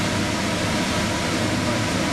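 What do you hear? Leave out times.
Cola boiled down to a thick sugar syrup, bubbling hard in a stainless saucepan on an electric coil burner: a steady rushing noise with a low hum underneath.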